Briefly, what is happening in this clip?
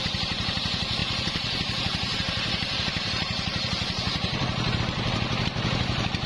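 Homemade belt-driven table circular saw ripping a sengon plank. Its drive motor hums steadily under the high hiss of the blade cutting the wood.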